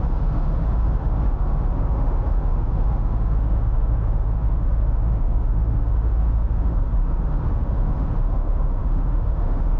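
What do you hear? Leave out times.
Steady low road and engine rumble heard inside a Nissan Navara pickup's cabin while cruising on an expressway, with no sudden events.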